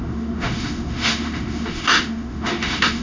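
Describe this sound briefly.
Manual chain hoist being worked to lift a small sailboat: scattered clicks and a sharp knock.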